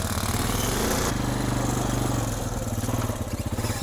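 ATV engine running under the rider while riding across snow. It eases off about a second in and settles to a slower, even low-rev pulse near the end as the quad slows.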